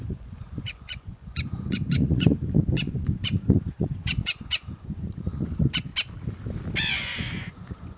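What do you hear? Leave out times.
Skuas calling: several runs of short, sharp, repeated notes over a low rumbling noise.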